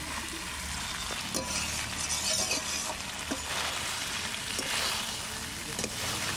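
Potato chunks sizzling as they are fried in hot mustard oil and cooked-down spice paste in a metal kadai, with a metal spatula scraping and clicking against the pan as they are stirred.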